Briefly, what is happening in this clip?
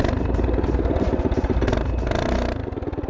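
Predator 212cc single-cylinder four-stroke mini bike engine running with rapid, even firing pulses.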